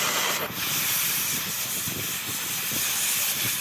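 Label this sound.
spray hiss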